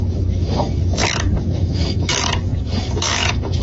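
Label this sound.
ratchet wrench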